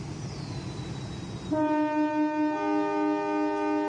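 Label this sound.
locomotive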